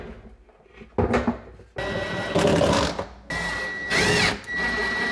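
Cordless drill driving a cabinet screw through a metal wire-shelving rail into the wall stud, its motor whining in a couple of spurts from about two seconds in. Two light knocks come before it.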